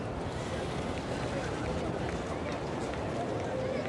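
Steady background noise of a busy city street: a constant hum of traffic and the indistinct voices of passers-by.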